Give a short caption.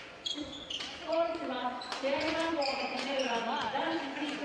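Badminton play in a gym hall: sharp cracks of rackets striking the shuttlecock and short squeaks of court shoes on the wooden floor, over and over.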